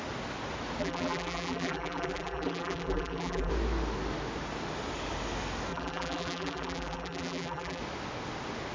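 Steady street traffic noise at an intersection, with a low rumble that swells about two and a half seconds in and fades out about two seconds later.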